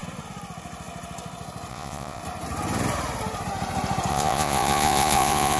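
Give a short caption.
Gilson go-kart's small gasoline engine running under way, revving up and easing off several times.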